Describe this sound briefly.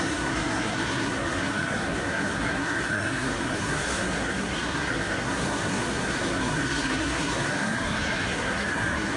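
Forging-line machinery running: a loud, steady mechanical noise with a constant low hum and a higher steady whine, with no distinct strikes.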